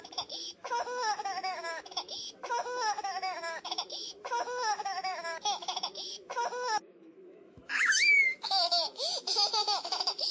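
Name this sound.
laughter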